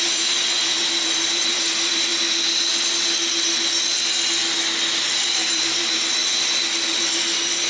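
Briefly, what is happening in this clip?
Angle grinder with a dust shroud and vacuum hose grinding thinset mortar off a concrete floor: a steady motor hum under a continuous grinding hiss, held at an even pitch as the tool is worked across the slab.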